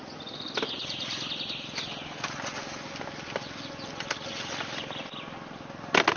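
Cucumbers picked by hand from the vine, leaves and stems rustling with small clicks, then a loud knock near the end as the cucumbers are set down in a woven basket. A brief high, rapidly pulsing trill sounds about half a second in.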